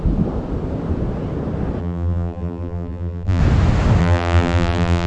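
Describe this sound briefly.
Ocean surf breaking on a sandy beach, with wind rumbling on the microphone.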